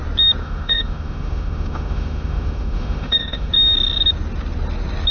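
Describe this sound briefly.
Garrett Ace 250 metal detector beeping as its coil is swept over the ground, one steady single-pitched tone sounding in short chirps and longer held beeps as it picks up a buried metal target. A low steady rumble runs underneath.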